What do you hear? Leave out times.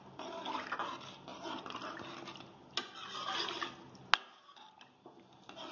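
A steel ladle stirring vegetables and water in a pressure cooker, the liquid sloshing, with the ladle scraping and clinking against the pot in many short irregular strokes.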